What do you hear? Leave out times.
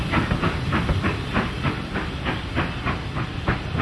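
Steam locomotive passing with a fast, even beat of exhaust chuffs that grows louder as it draws level.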